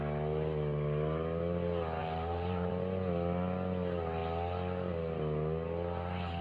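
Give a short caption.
Backpack two-stroke brush cutter running at high speed with its blade cutting thick grass; the engine pitch dips and recovers over and over as the blade takes and sheds load with each swing.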